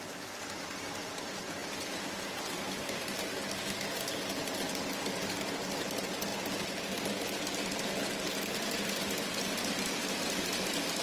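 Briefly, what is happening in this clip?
N-scale model freight train running on the layout's track: a steady electric motor whir with the rattle of small wheels on the rails.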